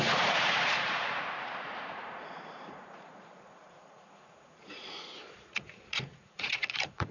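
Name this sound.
rifle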